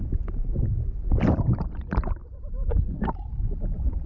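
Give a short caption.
Muffled underwater sound picked up by a camera in a waterproof housing: a steady low rumble of water with irregular clicks, knocks and gurgles.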